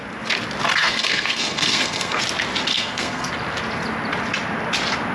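Irregular crackling and crunching from hands handling sticky, freshly risen two-part pour foam. A dense cluster of sharp clicks in the first second and a half, then scattered single clicks.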